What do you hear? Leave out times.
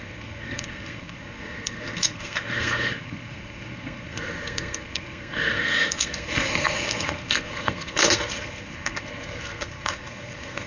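Snap-off utility knife cutting through gasket paper on a cutting mat: short scratchy strokes with scattered sharp clicks.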